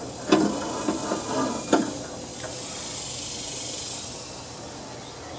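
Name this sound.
hiss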